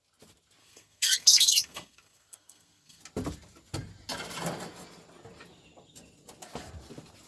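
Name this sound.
lovebird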